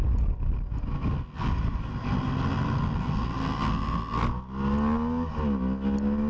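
Bajaj Pulsar RS200's single-cylinder engine revving up under acceleration, heard onboard; its pitch climbs, drops once about five seconds in as a gear changes, then climbs again. Heavy wind rush on the microphone underneath.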